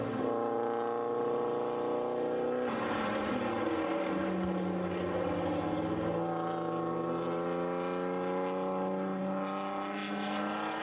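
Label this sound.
race car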